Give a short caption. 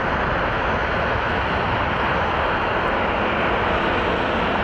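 Boeing 737-800 business jet's CFM56-7B turbofans on final approach, a steady jet rumble and hiss that holds at an even level.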